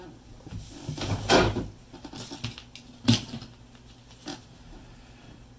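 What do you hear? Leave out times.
Handling noises at a workbench: a cloth and a cell pack are moved about.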